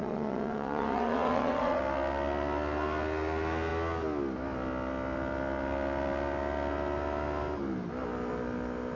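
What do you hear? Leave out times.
Yamaha MT25's 249 cc parallel-twin engine accelerating hard through the gears.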